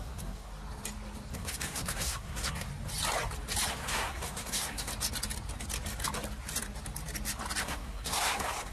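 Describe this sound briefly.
Gloved hands and a hand tool splashing and scraping in shallow muddy floodwater, clearing debris from a clogged curb drain inlet, in irregular bursts, over a steady low rumble.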